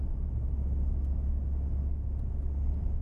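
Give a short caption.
Car driving along a road: a steady low rumble of engine and tyres.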